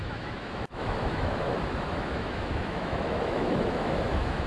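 Ocean surf breaking along the beach, with wind buffeting the microphone; the sound drops out for an instant about a second in.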